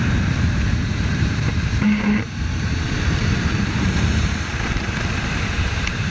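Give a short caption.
Suzuki sport bike at speed, heavy wind rush over its engine.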